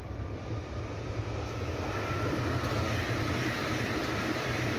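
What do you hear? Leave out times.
Berlin U-Bahn train passing close by on the U2 line, its wheels running and clattering on the rails with a steady whine.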